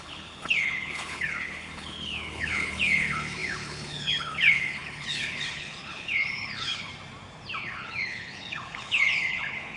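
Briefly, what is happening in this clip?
Birds chirping: a dense, continuous chorus of short calls, each sliding downward in pitch.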